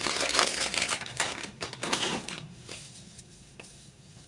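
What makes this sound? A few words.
wet wipe packet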